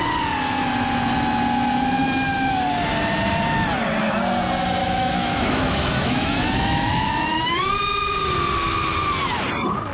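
Drone's electric motors and propellers whining loudly, the pitch sliding with the throttle: slowly falling, dipping about four seconds in, climbing about seven and a half seconds in, then dropping sharply near the end.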